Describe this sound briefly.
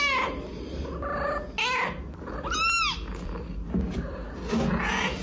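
A young kitten mewing repeatedly: about eight short, high-pitched cries that rise and fall in pitch. These are the distress calls of a newborn kitten lifted away from its mother.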